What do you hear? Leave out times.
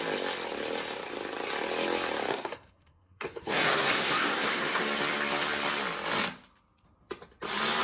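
Cordless electric ratchet whirring as it drives bolts into a mower deck's plastic belt cover.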